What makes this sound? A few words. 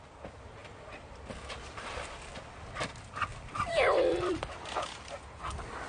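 dog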